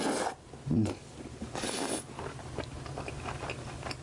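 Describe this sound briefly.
Close-miked eating of jajangmyeon noodles and a fried dumpling: wet chewing and mouth clicks.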